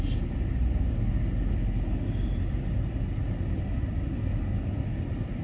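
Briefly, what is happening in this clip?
Steady low rumble of a car's engine and tyres heard from inside the cabin while driving slowly.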